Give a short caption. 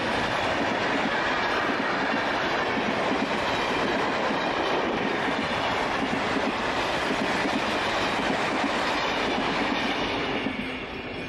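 Diesel-hauled passenger train of stainless-steel sleeping cars.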